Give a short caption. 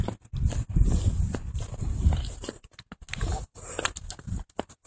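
Wind buffeting a phone's microphone in irregular low rumbling gusts, broken by a few abrupt near-silent gaps, with light clicks of handling or footsteps.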